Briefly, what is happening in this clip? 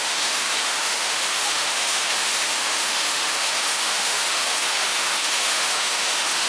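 Heavy monsoon rain falling steadily on a tiled roof, a dense, even pitter-patter of drops on the tiles.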